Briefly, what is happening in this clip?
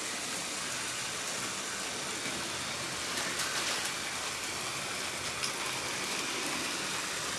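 HO-scale model trains rolling over the layout's track.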